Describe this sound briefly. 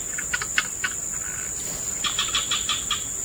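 Steady high insect drone.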